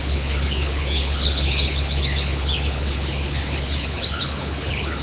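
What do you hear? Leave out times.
Outdoor ambience of many small birds chirping and calling, with short overlapping calls throughout, over a steady low hum.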